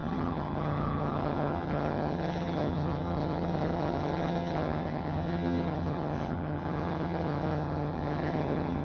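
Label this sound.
motorcycle engine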